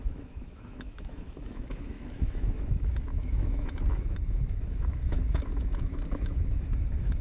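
Giant Reign full-suspension mountain bike rattling down a rocky trail: tyres running over rock with frequent sharp clacks and rattles, under a heavy low wind rumble on the microphone.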